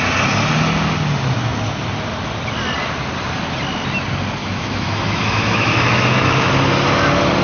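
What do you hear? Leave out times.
Road traffic passing.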